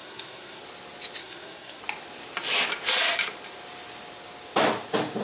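Metal parts being handled and fitted on a motorcycle engine's crankcase: a rubbing, scraping noise around two and a half seconds in, then a sharp metal clunk about four and a half seconds in followed by several lighter clicks and taps.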